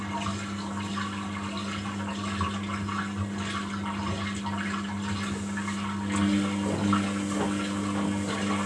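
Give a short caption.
Washing machines running a wash: water sloshing in the drum over a steady motor hum.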